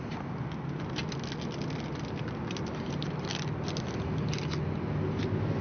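A low steady rumble, growing a little louder, with scattered short sharp crackles of snack packaging being handled.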